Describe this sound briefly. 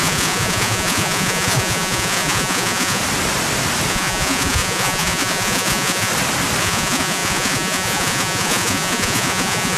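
Wood campfire burning with a steady hiss, with sharp crackles and pops now and then. A few dull knocks come as the burning wood is stirred with a stick.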